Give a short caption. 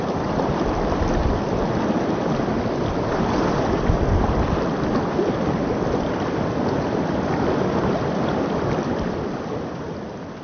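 Shallow, stony river riffle flowing past close by.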